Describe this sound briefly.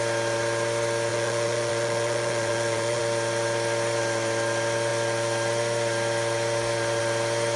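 Handheld two-stroke gas leaf blower running steadily at speed.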